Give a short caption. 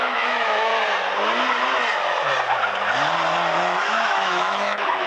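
Rally cars driven flat out on a twisty tarmac stage, one after another. Their engines rev up and drop back as the drivers change gear and brake into corners, with tyres squealing at times. The sound cuts abruptly from one car to the next a few times.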